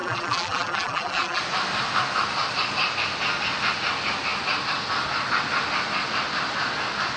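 Model electric trains running on a layout: a steady whirring hiss with a quick rhythmic clicking as the wheels run over the track. It is loudest in the middle, as a long rake of coaches passes close by.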